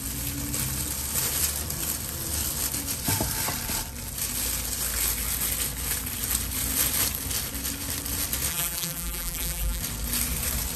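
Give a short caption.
Thin plastic food-prep gloves crinkling and rustling, with soft squishing, as hands stuff fried tofu puffs with a shredded vegetable filling, over a steady faint hiss.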